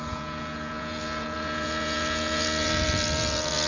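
O.S. FS-120 four-stroke glow engine of a radio-controlled Beechcraft Bonanza model running at steady full throttle on its takeoff roll across grass, its propeller sound growing louder as it nears, with a rising hiss in the second half.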